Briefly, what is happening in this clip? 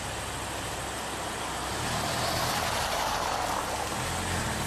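Audi R8 engine running at low speed as the car reverses and manoeuvres out of a tight parking space.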